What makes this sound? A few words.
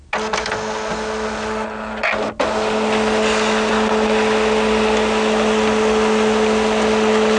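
keyboard; modem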